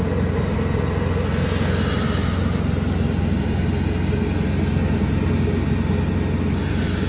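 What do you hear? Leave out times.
Steady low rumble of running machinery heard inside a semi truck's sleeper cab.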